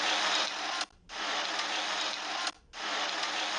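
Aerosol insecticide (mosquito spray) can hissing in three long sprays of about a second and a half each, with short breaks between.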